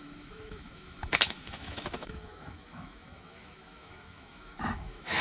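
A faint, steady high insect trill, broken about one and a half seconds in by a short run of sharp clicks and rustling. A louder rustle comes near the end.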